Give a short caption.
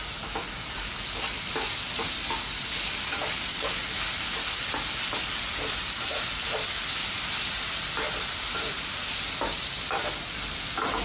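Diced potatoes, carrots and salami sizzling in oil in a nonstick frying pan, a steady hiss. A wooden spoon stirs them, scraping and knocking against the pan in short irregular strokes.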